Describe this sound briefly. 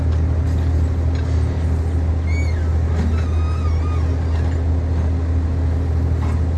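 Backhoe loader's diesel engine running steadily with a low rumble while the backhoe arm digs, with scattered short clanks and scrapes from the bucket and linkage.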